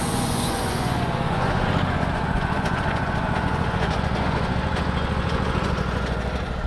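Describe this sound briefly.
Wood-Mizer portable band sawmill running, its engine held at speed while the band blade saws through a log, with a steady high hiss over the engine.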